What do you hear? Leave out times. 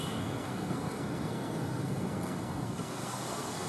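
Steady road traffic noise from a busy city street.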